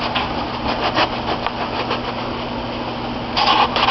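Light scratching and rustling handling noises with a few soft clicks over a steady low hum, with a denser burst of rustling near the end.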